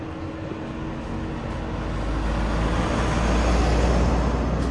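A Chevrolet SUV drives up and pulls to a stop. Its engine and tyre noise grows to a peak about three and a half seconds in, then eases off over a low engine hum.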